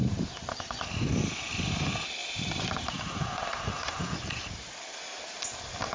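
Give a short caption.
Outdoor ambience with irregular low, muffled rumbles and scattered small clicks, under a steady high-pitched whine.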